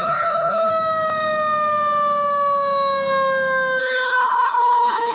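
Fire engine's siren sounding as the truck passes close by, one long tone falling slowly in pitch, starting abruptly just after the beginning. Near the end it drops a little in level and pitch as the truck goes by, with the hiss of tyres on the wet road.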